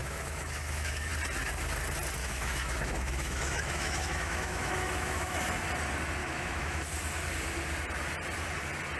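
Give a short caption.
A train passing close below.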